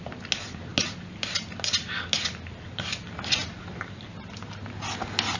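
Cat licking: a faint series of short rasping strokes, about two a second, with a short pause about three and a half seconds in.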